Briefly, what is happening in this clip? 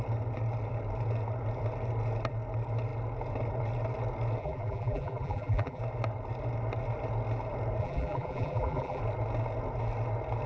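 Steady rumble of wind and rolling noise from a bicycle in motion, picked up by a handlebar-mounted GoPro Hero 4, with scattered sharp clicks and knocks from bumps.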